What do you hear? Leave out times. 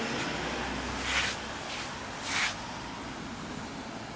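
Honda Motocompo's 106cc engine idling steadily through a Pentagon aftermarket silencer.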